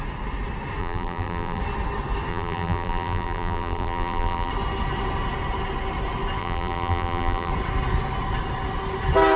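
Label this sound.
train horn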